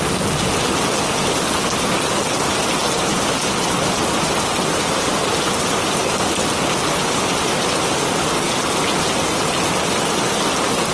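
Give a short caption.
Steady, soft rainfall: an even hiss of many small drops, unchanging throughout.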